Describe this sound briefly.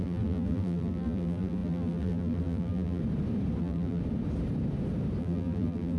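Steady cabin noise of an Airbus airliner in flight: a deep, even drone of the jet engines and the airflow over the fuselage, unchanging throughout.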